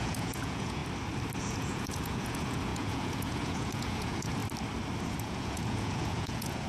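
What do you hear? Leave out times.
Falling precipitation pattering: a steady hiss with many scattered sharp ticks of drops hitting nearby surfaces, over a low steady rumble.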